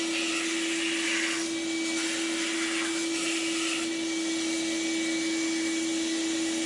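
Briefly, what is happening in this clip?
Shop vacuum cleaning steel milling chips off a machine table.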